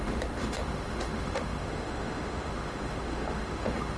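A few faint, scattered metallic clicks from a screwdriver working the eccentric screw that sets the feed dog height on a Singer 221 Featherweight sewing machine, over a low steady room noise. The clearest click comes near the end.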